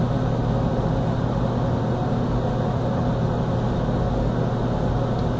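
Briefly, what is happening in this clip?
Steady low hum and airy whoosh of a running ceiling fan, unchanging throughout.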